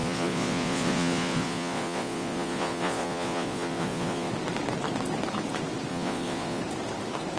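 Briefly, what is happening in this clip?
Steady rain falling on a pond's surface and the leaves around it: an even hiss dotted with sharp individual drop ticks.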